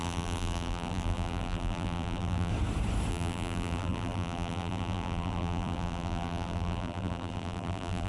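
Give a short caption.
Steady road-traffic noise from a busy avenue, with wind rumbling on the microphone.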